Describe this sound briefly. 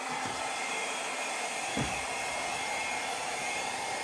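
Hand-held hair dryer running steadily with a thin high whine, blowing wet acrylic paint across a canvas in a Dutch pour.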